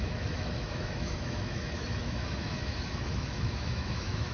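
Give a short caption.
A CSX freight train's covered hoppers and black tank cars rolling past, with a steady rumble of steel wheels on rail.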